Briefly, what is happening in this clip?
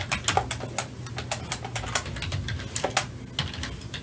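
Typing on a computer keyboard: irregular runs of light key clicks over a low steady electrical hum.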